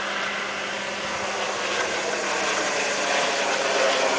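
Turbine jet engine of a delta-wing aircraft flying past overhead: a steady rushing roar that grows gradually louder.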